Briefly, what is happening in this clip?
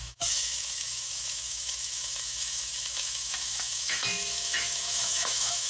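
Minced onion sizzling in hot rendered bacon fat in a frying pan.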